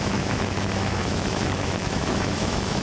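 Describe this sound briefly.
Motors and propellers of a radio-controlled camera aircraft, heard from on board: a loud, steady drone with an even low hum that holds its pitch. Wind noise rushes over the microphone.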